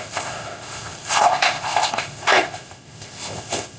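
Handling sounds of a Kydex appendix holster with a heavy-duty plastic belt clip being slipped back inside the waistband of jeans: a few short plastic clicks and knocks with cloth rustling, the sharpest about two and a half seconds in.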